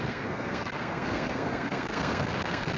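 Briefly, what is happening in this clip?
Wind rushing over the microphone of a 60V electric scooter with dual 1200W motors ridden at speed, with a thin motor whine that glides down and up in pitch with speed.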